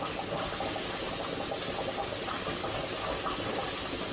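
Grated carrots sizzling in a frying pan: a steady crackling hiss.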